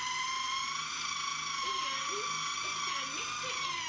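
KitchenAid 9-Cup food processor motor running on high speed, a steady high whine, as liquid is drizzled in to mix yeast dough. Its pitch sags slightly near the end.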